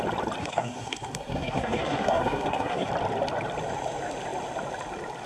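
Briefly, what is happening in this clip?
Scuba exhalation bubbles rushing and gurgling up from a diver's regulator, heard underwater.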